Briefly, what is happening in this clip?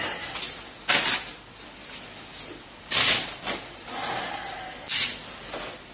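Handling noise of fishing tackle and a seat box.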